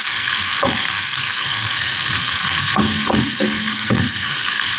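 Kangkong (water spinach) stems sizzling in a frying pan with onion and garlic, the steady hiss coming from the water the stems release, no water added. A wooden spatula stirs and knocks against the pan, once about a second in and several times in quick succession around three to four seconds in.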